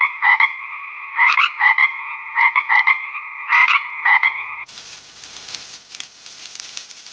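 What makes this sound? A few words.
goose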